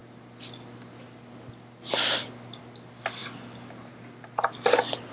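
Room tone with a steady low electrical hum. About two seconds in there is one short, loud breath into a clip-on lapel microphone, followed near the end by a few softer breath and mouth sounds and faint clicks.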